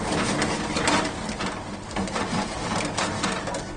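Small potatoes rolling and rattling on a metal sheet pan as it is shaken on the oven rack, a continuous irregular clatter.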